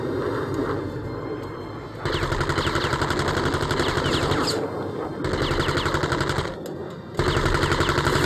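A steady jet roar, then a tripod-mounted heavy machine gun firing three long bursts of rapid fire, starting about two seconds in.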